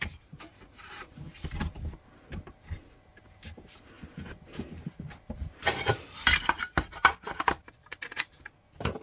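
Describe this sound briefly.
Irregular clicks, knocks and scrapes of metal and plastic chainsaw parts and a screwdriver being handled during reassembly of a McCulloch chainsaw.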